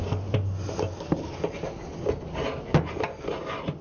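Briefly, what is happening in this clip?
Hands working parts inside a motorcycle fuel tank's filler opening: a busy run of rubbing, scraping and small clicks and knocks.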